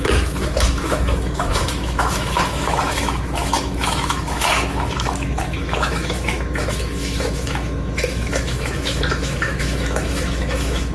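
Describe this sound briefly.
Pit bull-type dog eating raw meat: wet chewing and tearing with irregular crunches and snaps.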